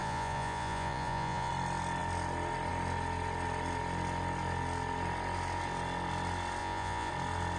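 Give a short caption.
1948 Evinrude Sportsman 1.5 hp two-stroke outboard motor running steadily under way.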